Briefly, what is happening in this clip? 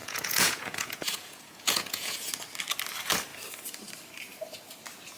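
Cardboard advent calendar door being pried open and a small packet of sewing labels pulled out.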